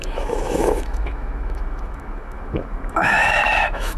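A spoonful of hot sinigang broth slurped from a metal spoon, a short sip about half a second in, then a louder, breathy sound near the end as he takes in and savours the broth.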